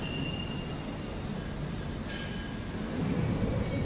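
Angle roll forming machine running: chain-driven roller stations and gearbox motors turning as metal strip passes through. A steady mechanical rumble with thin high squealing tones, and a brief brighter squeal a little over two seconds in.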